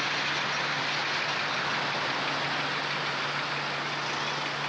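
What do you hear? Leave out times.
Steady running noise of a car heard from inside while driving slowly: an even rush with a constant low hum beneath it.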